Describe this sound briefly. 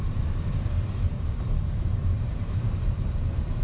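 Car driving on an unpaved gravel road, heard from inside the cabin: a steady low rumble of engine and tyres.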